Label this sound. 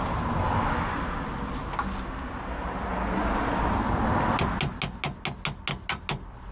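ratchet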